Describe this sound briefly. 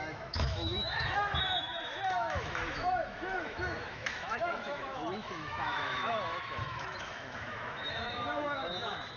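Indoor volleyball being played in a large echoing hall: repeated sharp smacks of the ball being passed, set and hit, short high sneaker squeaks on the court floor, and players' voices calling over one another throughout.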